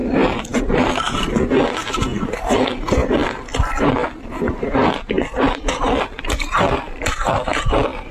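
Shaved ice coated in matcha tea powder crunched and chewed in big bites, close to the microphone: a dense, irregular run of sharp crunches.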